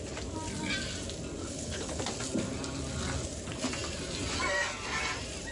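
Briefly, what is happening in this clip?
Pigs squealing and grunting while a hose spray hisses steadily over them.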